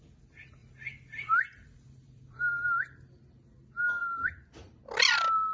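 Alexandrine parakeet whistling: a few short chirps, then three clear whistled notes, each held level and flicking upward at the end. The last and loudest begins with a harsh squawk.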